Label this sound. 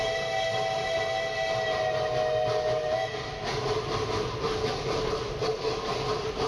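steam train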